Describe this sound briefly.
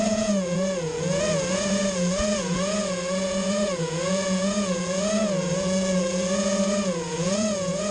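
FPV quadcopter's brushless motors whining in flight, the pitch rising and falling continually as the throttle changes.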